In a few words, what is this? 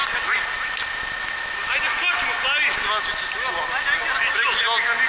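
voices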